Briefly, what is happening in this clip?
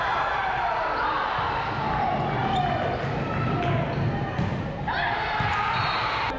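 Indoor volleyball game in a large, echoing gym.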